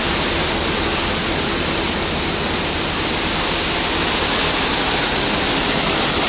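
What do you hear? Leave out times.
Steady rushing of water churned in a moving ship's wake, mixed with wind, with a faint steady low hum underneath.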